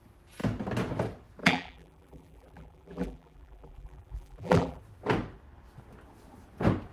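Hollow plastic clunks and knocks from a truck-bed storage drawer as gear is set in and a lid is handled, about six separate knocks with pauses between.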